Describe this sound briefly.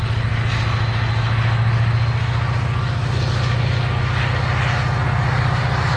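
Diesel locomotives hauling a freight train past, a steady low engine drone with fainter steady higher tones over it.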